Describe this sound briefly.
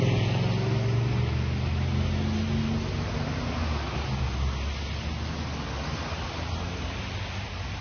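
Traffic driving through a flooded street.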